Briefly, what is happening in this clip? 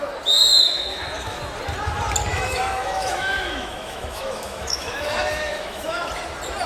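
Cloth dodgeballs thudding on a wooden sports-hall floor and off players during rally play, with players shouting and calling in a large echoing hall.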